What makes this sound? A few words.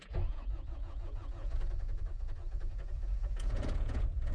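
skid steer engine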